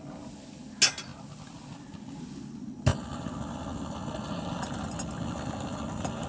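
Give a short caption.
Metal tea strainer and teaspoon clinking against a glass tea mug.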